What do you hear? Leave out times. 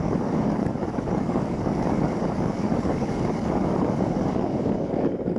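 Formula One powerboat running flat out, its racing outboard engine almost buried under heavy wind buffeting on the microphone and the rush of water spray; a steady, loud noise with no let-up.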